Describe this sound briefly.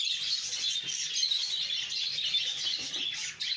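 Dense, continuous high-pitched chirping and twittering of caged birds.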